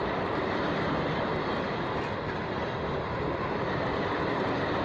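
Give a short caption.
Container freight train passing close at speed behind diesel locomotives.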